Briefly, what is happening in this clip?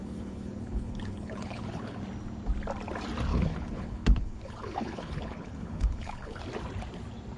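Paddle strokes in river water.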